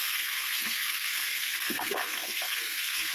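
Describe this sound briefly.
Small waterfall pouring over rocks into a stream: a steady rush and splash of falling water.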